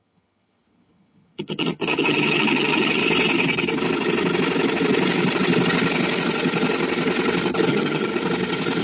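Fine-toothed hand saw cutting through thin brass tubing clamped in a vice: a steady sawing noise that starts about one and a half seconds in, runs for about eight seconds and stops abruptly as the cut goes through.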